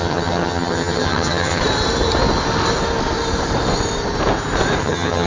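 Steady wind rumble on the microphone of a moving Honda Click 150i scooter, with the scooter's engine and road noise underneath.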